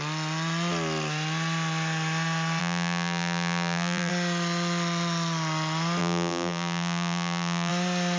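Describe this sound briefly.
Echo CS-590 two-stroke chainsaw running at full throttle while cutting through a log.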